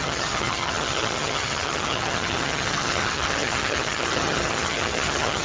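Steady rushing noise of heavy rain and wind, with wind rumbling on the microphone.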